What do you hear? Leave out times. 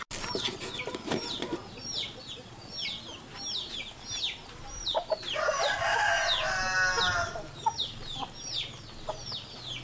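Chickens.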